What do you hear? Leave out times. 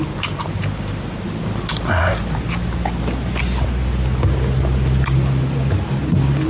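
Close-up eating sounds of a man chewing raw vegetables: a string of short, sharp crunches and mouth clicks, with a steady high whine and a low hum behind.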